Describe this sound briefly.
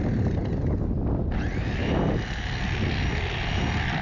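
Mister Twister Piranha electric fillet knife running, its motor buzzing steadily as the reciprocating blades cut through a crappie.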